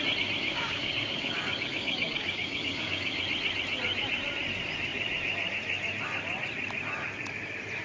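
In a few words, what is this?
wind turbine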